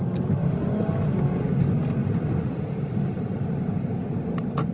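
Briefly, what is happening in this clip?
Car engine and road noise heard from inside the cabin while driving.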